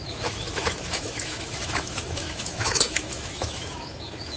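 A hand mixing raw beef with masala, onion and water in a steel pressure cooker pot: faint, irregular wet squishing with small clicks, one louder about three seconds in.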